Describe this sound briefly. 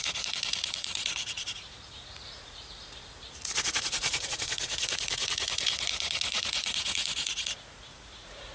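Wooden hand-drill spindle spun between the palms on a fireboard to make a friction fire.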